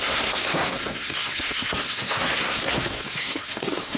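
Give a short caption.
Shallow seawater splashing and sloshing around a GoPro held at the waterline, a dense crackle of small splashes and bubbles.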